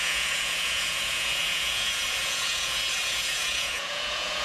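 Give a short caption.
Corded power tool cutting through a new exhaust pipe in one continuous cut. The noise is steady and mostly high-pitched, with a faint motor whine underneath that wavers slightly.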